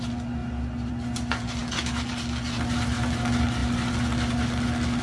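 iKon 102 safety razor with a Bluebird blade scraping through lather and stubble on the cheek in short strokes, over a steady low hum.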